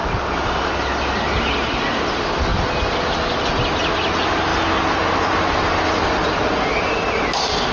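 Outdoor railway-station ambience: wind buffeting the microphone with a low rumble and a few dull thumps, faint high chirps around the middle, and one sharp click near the end.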